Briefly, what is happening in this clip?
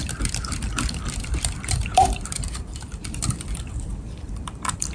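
Wire whisk beating raw eggs in a glass bowl: rapid clicking of the wires against the glass with wet sloshing, in several bursts separated by short pauses, with a few sharper knocks of the whisk on the bowl.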